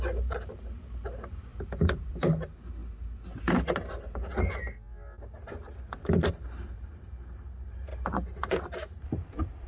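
Sharp plastic clicks and knocks at irregular spacing from hands unlocking and unplugging the subwoofer's wiring connector in the boot of an Audi A5 Sportback, over a low steady hum.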